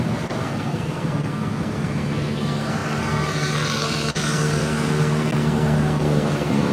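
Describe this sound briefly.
An aircraft engine droning steadily overhead.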